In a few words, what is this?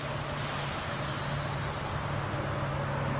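outdoor ambience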